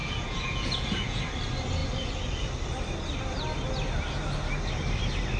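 Outdoor ambience: a steady low background rumble with small birds chirping faintly and repeatedly over it.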